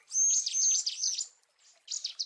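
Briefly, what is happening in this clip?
Female bar-winged prinia (ciblek) calling.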